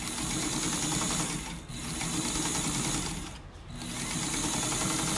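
1958 Windsor straight-stitch sewing machine, a clone of the Singer 15 class with an oscillating hook, stitching through cotton at speed. It pauses briefly twice and runs on. It runs quietly, freshly cleaned and lubricated in an overhaul.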